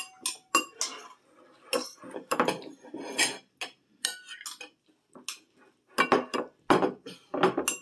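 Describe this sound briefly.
Serving utensil clinking against a dish and a ceramic plate as green beans are spooned onto the plate.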